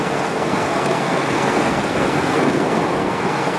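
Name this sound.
freight train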